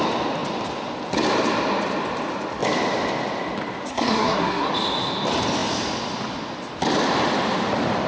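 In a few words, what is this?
tennis ball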